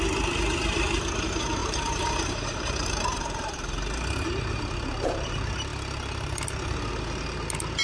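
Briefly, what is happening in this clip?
Diesel tractor engines running steadily, a John Deere 5310 labouring through deep paddy-field mud.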